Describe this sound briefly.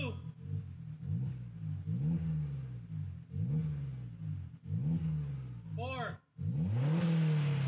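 2019 Suzuki Jimny engine revved repeatedly through a newly fitted Greddy Xcross dual-exit exhaust with mid and rear mufflers. About a dozen quick throttle blips each rise sharply and fall back toward idle.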